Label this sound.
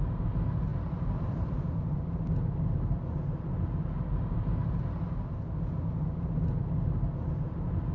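car interior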